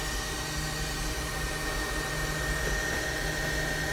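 Steady background hiss with a low hum and a thin, constant high-pitched whine. No distinct event stands out.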